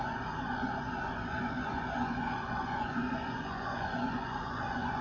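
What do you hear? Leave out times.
Handheld hair dryer running with a steady whir as it dries wet watercolor paint.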